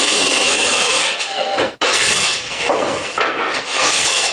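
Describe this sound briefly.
Electric palm sander running on wooden board, sanding it.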